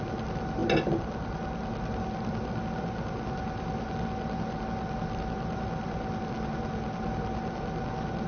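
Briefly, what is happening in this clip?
Steady mechanical whirring and hum of an 8 mm film projector running.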